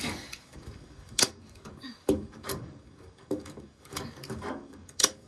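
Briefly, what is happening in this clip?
Manual staple gun firing staples through wire hardware cloth into wooden framing: several sharp clacks at irregular intervals, with the mesh scraping and rattling between shots.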